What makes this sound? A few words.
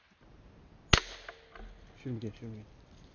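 rifle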